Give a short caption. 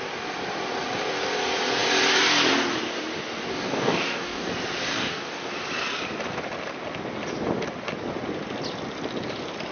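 Road traffic passing over a steady hiss.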